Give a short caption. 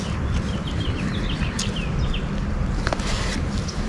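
A small bird calling.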